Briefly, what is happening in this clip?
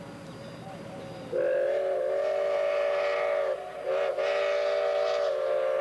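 1896 Cooke 4-6-0 steam locomotive No. 2248 rumbling past.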